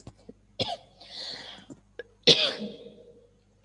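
A person coughing twice, about a second and a half apart, the second cough louder, with a few faint clicks just before the first.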